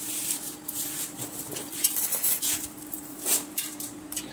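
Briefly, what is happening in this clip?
Welding joints on a stainless-steel square-tube grill frame: a steady low hum with irregular crackles and light metallic clicks.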